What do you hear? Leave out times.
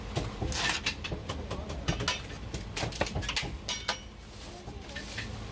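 Heavy meat cleaver chopping roast pipa duck on a thick round wooden chopping block.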